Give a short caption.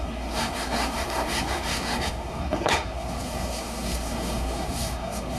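Chalk pastel scratching across paper in quick back-and-forth strokes as a leaf is coloured in and rubbed with the fingers.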